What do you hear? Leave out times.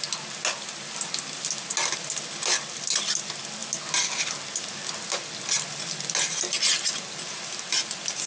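Vegetable lumpia (spring rolls) frying in shallow oil in a metal wok: a steady sizzle with frequent sharp crackles and pops, and tongs clicking against the pan as the rolls are turned.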